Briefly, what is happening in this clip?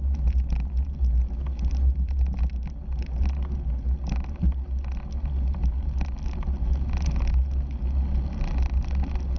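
A 2017 Fuji Jari 1.5 gravel bike ridden over bumpy dirt and grass, heard through a GoPro Hero 3 mounted on the bike. A steady low rumble of wind and vibration runs under frequent sharp rattles and clicks as the bike jolts over the rough ground.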